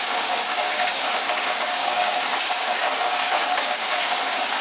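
Heavy thunderstorm downpour: a steady, loud hiss of rain, with water gushing off an overflowing roof edge close by.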